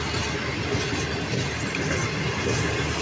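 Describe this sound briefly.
Pakistan Railways express train's passenger coaches rolling past, with a steady rumble and the wheels clacking on the rails.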